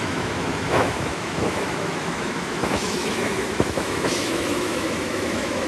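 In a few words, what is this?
waterfall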